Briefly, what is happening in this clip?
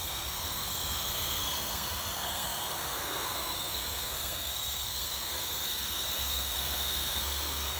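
Small quadcopter drone flying overhead, its propellers giving a steady whine, with wind rumbling on the microphone.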